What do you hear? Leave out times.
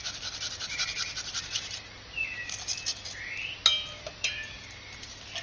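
Half an onion being grated on a flat metal hand grater over a stainless steel bowl.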